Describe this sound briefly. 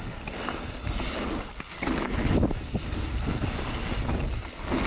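Wind buffeting the microphone of a mountain bike on a trail ride, over continuous tyre-on-dirt rumble, with frequent jolts and rattles from the bike as it hits bumps.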